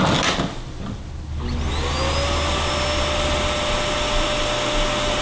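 A vacuum cleaner switches on about one and a half seconds in: its motor spins up with a rising whine, then runs steadily. Before that, a few sharp knocks are the loudest sound.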